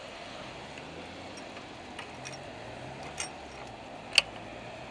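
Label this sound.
traffic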